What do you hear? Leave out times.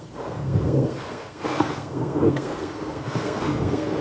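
Green epoxy grout sponge squeezed over and over in thick soap suds from Dettol-soaked bar soap and Zote flakes.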